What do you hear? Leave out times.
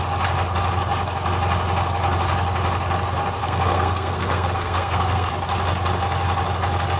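A steady low mechanical hum with occasional faint clicks and taps as laptop parts are handled and pried apart.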